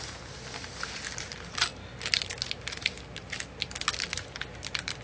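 Clear plastic packaging sleeve crinkling as it is pulled off a sheet of alphabet letters by hand. A soft rustle at first, then a run of sharp crackles from about one and a half seconds in.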